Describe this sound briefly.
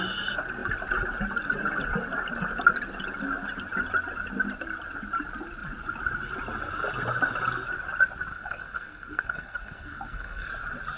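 Underwater sound of scuba diving.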